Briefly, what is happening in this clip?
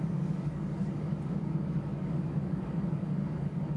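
Cabin noise inside an Airbus A320-214 taxiing, heard at a window seat over the wing: a steady low drone of the CFM56 engines at taxi power with the rumble of the aircraft rolling on the taxiway.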